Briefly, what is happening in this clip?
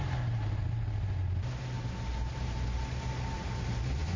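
A 1971 Plymouth Road Runner's V8 engine runs as the car is driven.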